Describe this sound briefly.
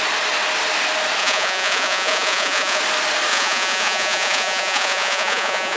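ČD class 371 electric locomotive and its passenger coaches rolling past along a station platform, a steady electrical whine over the noise of wheels on the rails.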